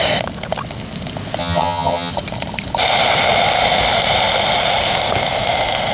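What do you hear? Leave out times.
Bacon, onions and peppers sizzling and hissing in a Jetboil MiniMo cook pot over its gas burner.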